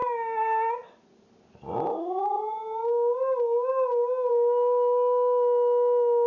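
Siberian husky howling: one long howl ends about a second in, then after a short pause a second howl swoops up and holds a steady pitch.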